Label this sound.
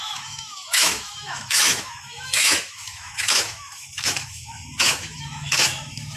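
shovel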